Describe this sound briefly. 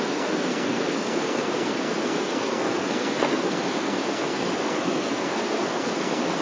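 Steady, even rushing noise that holds at one level throughout.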